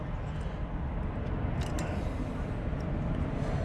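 A steady low rumble, with a couple of faint metallic clicks about two seconds in from a screwdriver working on a sailboat winch.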